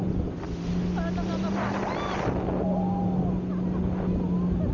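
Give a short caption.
A towing speedboat's engine drones steadily, its pitch shifting slightly now and then, over rushing water spray and wind on the microphone. Riders laugh and shriek in scattered bursts.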